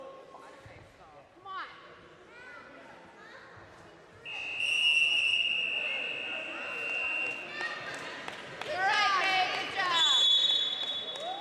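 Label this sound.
buzzer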